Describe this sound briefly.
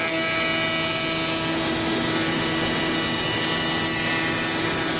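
Spindle moulder (wood shaper) running as an ash end-grain cutting board is fed by hand along its fence past the cutter. It makes a steady machine sound whose tone changes several times.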